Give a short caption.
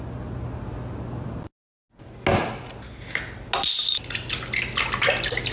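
Smoothie ingredients going into a plastic blender jar: a series of short pours, clatters and splashes.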